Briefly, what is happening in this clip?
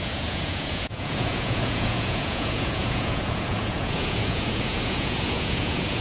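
Waterfall and rocky stream rushing over boulders: a steady wash of water noise whose tone changes abruptly a few times between shots.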